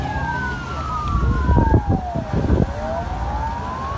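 A siren wailing, its pitch sweeping slowly up and down over a couple of seconds at a time, over a steady low rumble, with a few thumps near the middle.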